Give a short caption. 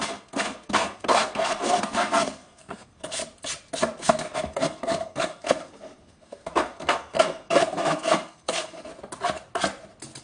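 Knife blade scraping along the cut edge of a plastic jug, cleaning up the rough edges.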